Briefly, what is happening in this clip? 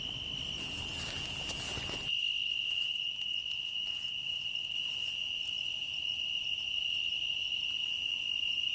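Evening insect chorus: a steady, unbroken high-pitched trill.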